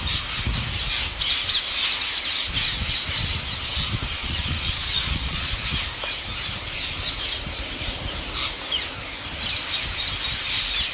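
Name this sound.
parakeet flock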